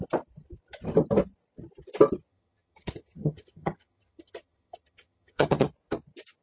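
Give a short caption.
Irregular knocks, clunks and scrapes as a pickup bed and the wooden 2x4 boards under it are shifted by hand.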